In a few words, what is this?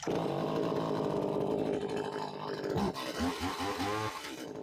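chainsaw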